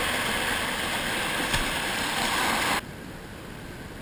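Whitewater rushing and splashing around a kayak running a rapid, with one brief knock a little before halfway. About three seconds in it cuts off abruptly to a much quieter, faint low rush of calm water.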